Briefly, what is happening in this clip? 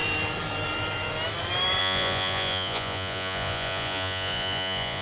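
Scratch-built RC park jet's electric motor whining steadily in flight.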